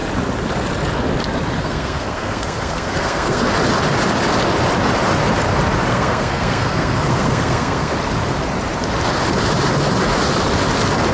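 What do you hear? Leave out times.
Sea waves breaking and washing over the rocks of a breakwater.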